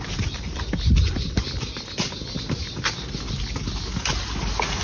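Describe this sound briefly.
Horses walking on a dirt trail: scattered hoof clops and steps in grass.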